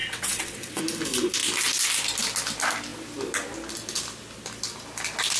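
Candy bar wrapper crinkling faintly in short, irregular rustles as it is peeled back from the bar.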